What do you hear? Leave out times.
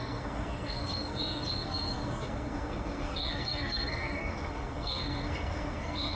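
Songbirds singing.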